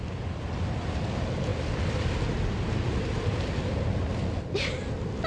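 Strong wind blowing across the microphone, a steady loud low rumble with hiss above it.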